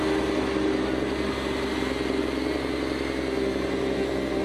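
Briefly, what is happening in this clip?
Tracked snow groomer's engine running at steady revs as the machine drives past.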